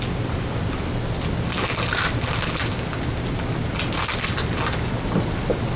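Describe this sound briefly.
A dog chewing on a lollipop chew treat.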